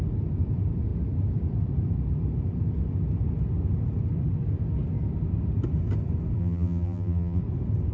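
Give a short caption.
Cabin noise inside an Airbus A350-1000 on descent: a steady low rumble of airflow and its Rolls-Royce Trent XWB engines through the fuselage, with a faint steady hum above it.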